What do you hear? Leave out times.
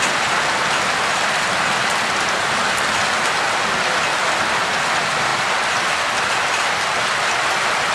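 Heavy rain pouring steadily in a thunderstorm, an even hiss.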